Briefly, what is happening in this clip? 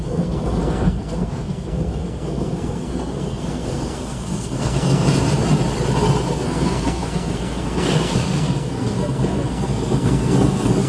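Audi car running, heard from inside the cabin.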